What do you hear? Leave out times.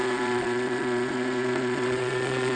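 Electric motor and propeller of an RC flying wing, heard from the onboard camera: a loud, steady whine with several tones together.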